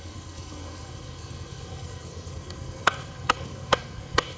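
Sharp wooden knocks of a thick stick striking a rotting log: four hits in quick succession, about two and a half a second, starting a little past halfway, after a low rumble.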